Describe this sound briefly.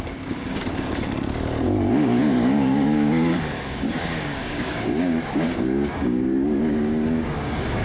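Off-road motorcycle engine heard on board from the rider's helmet, revving up and falling back over and over as the throttle is worked through the trail.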